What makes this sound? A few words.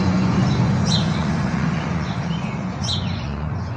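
birds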